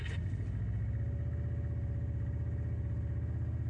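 Subaru WRX STI's turbocharged flat-four engine firing up and then running steadily at about 2,000 rpm with an even, rapid low pulsing rumble.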